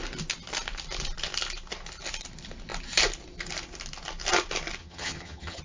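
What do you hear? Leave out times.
The foil wrapper of a 2019-20 Panini Mosaic basketball card pack being torn open and crinkled by hand: a run of faint crackles.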